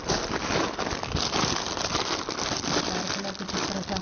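Clear plastic garment packaging crinkling and rustling as plastic-wrapped suit packs are handled and laid one on another, a continuous crackle of many small crinkles.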